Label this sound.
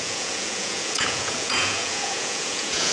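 gearbox gear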